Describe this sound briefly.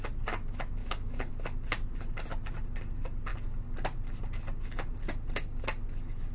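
Tarot deck being shuffled hand to hand.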